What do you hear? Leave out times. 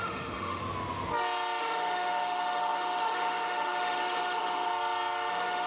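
A Union Pacific locomotive's Nathan P3 three-chime air horn blows three long blasts, taking turns with an ambulance siren wailing up and down in pitch.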